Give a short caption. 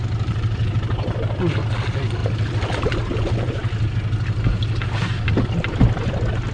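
Boat's outboard motor running steadily with a low, even hum, with water and wind noise over it.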